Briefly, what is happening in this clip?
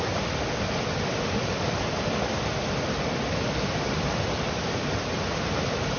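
Forest river rushing over rocks in small cascades: a steady, unbroken rush of water.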